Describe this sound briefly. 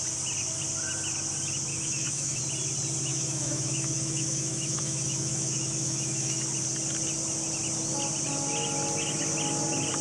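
Forest insects droning steadily at a high pitch, with rapid chirping under the drone.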